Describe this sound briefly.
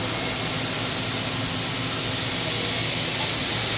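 Robotic MIG welder arc-welding steel parts clamped in a fixture, running steadily for the whole stretch, with a low machine hum underneath.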